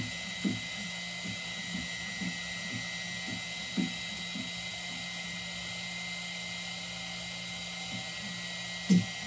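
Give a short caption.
Desktop laser engraver switched on, with a steady high-pitched whine over a low hum. Short low buzzes come at uneven intervals.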